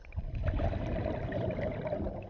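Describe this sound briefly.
Scuba diver breathing through a regulator underwater, close to the camera.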